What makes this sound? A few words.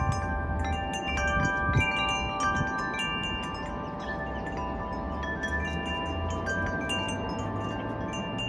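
wind chime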